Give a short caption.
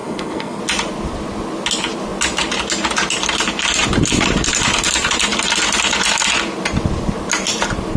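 Clicky blue-switch keys of a Zienstar G696 60% mechanical keyboard being pressed: scattered single keypresses.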